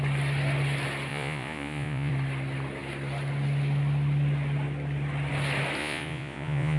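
Fishing boat's engine running steadily under way, a constant drone, with water and wind rushing past the hull.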